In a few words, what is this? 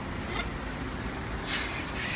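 traffic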